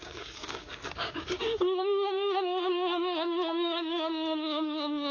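A man eating noisily, with wet smacking and heavy breathing as he bites into a roast chicken leg. About two seconds in this gives way to one long voiced note of relish from him, held for several seconds and sinking slowly in pitch.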